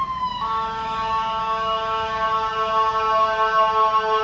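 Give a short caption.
Ambulance siren wailing in slow falling and rising sweeps, broken by two short horn blasts.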